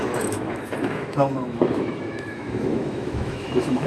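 Indistinct voices speaking softly over a steady background of noise, with one brief voiced phrase a little over a second in.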